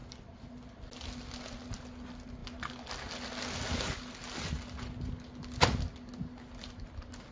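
Thin plastic mailer bag rustling and crinkling as it is cut open and a clear plastic bag is pulled out, loudest about two and a half to four and a half seconds in, with one sharp knock about five and a half seconds in. A steady low hum runs underneath.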